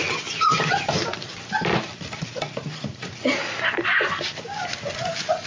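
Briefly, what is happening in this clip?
Young puppies whimpering and yipping in many short, high squeaks.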